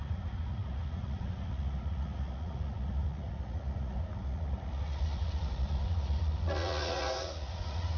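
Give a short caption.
Florida East Coast Railway diesel freight train running across a trestle with a steady low rumble.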